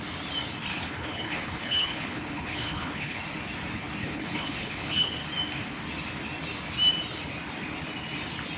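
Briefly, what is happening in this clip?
Male Eurasian bullfinch singing.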